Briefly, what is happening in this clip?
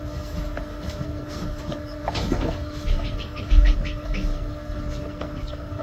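Newly hatched Coturnix quail chicks peeping inside an incubator: many short high chirps in quick runs, over the incubator's steady hum.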